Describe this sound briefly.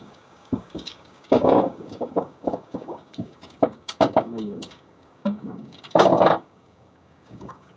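Scattered clicks and knocks from a fishing reel and tackle being handled.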